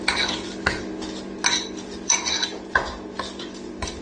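Metal fork stirring and mashing fresh goat cheese in a ceramic bowl, with irregular clinks and scrapes of the tines against the bowl. The sharpest clink comes a little past halfway.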